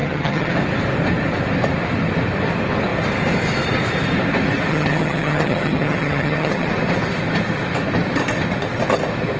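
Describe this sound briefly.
Steam-hauled train behind a Britannia class 4-6-2 locomotive passing at speed: a loud, steady rush of running wheels clicking over the rail joints.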